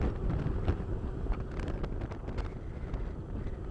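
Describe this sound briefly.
Wind buffeting the microphone aboard a small electric boat under way, a heavy low rumble.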